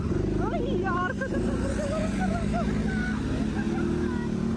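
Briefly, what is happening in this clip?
Off-road side-by-side buggy's engine running as it drives across a grassy field, its pitch rising and falling with the throttle.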